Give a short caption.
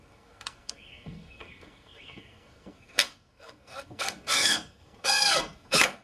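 DeWalt 20-volt brushless cordless impact driver driving a screw into pressure-treated lumber to fasten a wooden gusset.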